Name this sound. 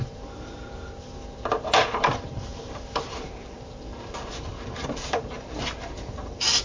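spray can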